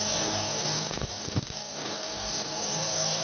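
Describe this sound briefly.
Ogawa 26cc multi-tool brush cutter running with a nylon-line trimmer head. The engine note dips and recovers a few times as the spinning line cuts grass between concrete paving slabs, with bursts of hissing from the line.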